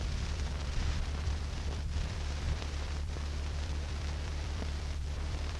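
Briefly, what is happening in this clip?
Background noise of an old film soundtrack.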